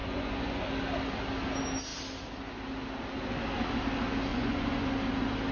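Fire engine's engine running steadily close by, with a short burst of hiss about one and a half seconds in.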